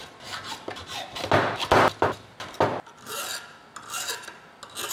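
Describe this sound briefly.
Hacksaw cutting a metal rod clamped in a bench vise.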